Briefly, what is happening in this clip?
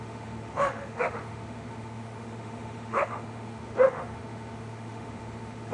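Dogs barking in short, separate barks, about eight in all, some singly and some in quick pairs, over a steady low hum.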